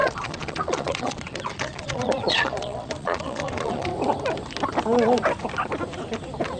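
A flock of chickens clucking in short, overlapping calls while they feed, with many sharp taps of beaks pecking grain from a feeding trough.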